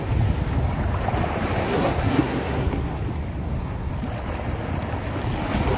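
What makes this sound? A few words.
waves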